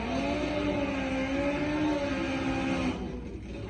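Top Fuel nitro drag motorcycle engine held at high revs during a smoky burnout, its pitch rising slightly and then holding steady before it drops away about three seconds in.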